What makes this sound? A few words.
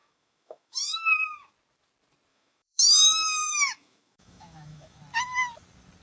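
kitten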